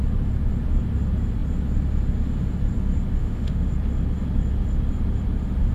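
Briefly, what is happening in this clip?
Steady low rumble of a car driving: tyre and engine noise at an even cruising speed.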